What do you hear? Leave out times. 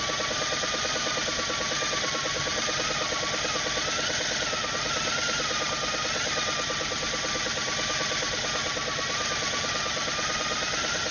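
A brass Hero's steam engine (aeolipile) spinning fast on its pivots: steam hissing from its copper jets, with a wavering whistle and a steady fast buzz.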